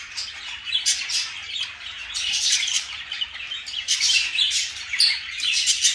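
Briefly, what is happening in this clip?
A flock of budgerigars chattering continuously, many birds calling at once in quick short chirps and squawks.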